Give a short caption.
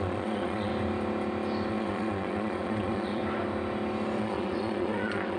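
Steady motor hum made of several even tones, with faint small water sounds of fingers stirring raw macaroni in a pot of water.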